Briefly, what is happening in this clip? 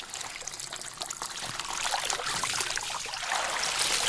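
Water pouring and trickling steadily.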